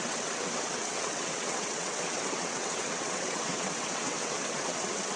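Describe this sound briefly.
Shallow rocky stream flowing steadily over stones, an even, unbroken rush of water.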